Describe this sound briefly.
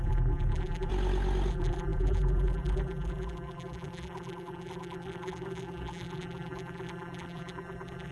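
Dodge Viper 8.4-litre V10 started on the button.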